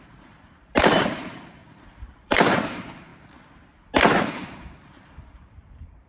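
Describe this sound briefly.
Grand Power Stribog 9mm semi-automatic pistol fired in slow, single aimed shots.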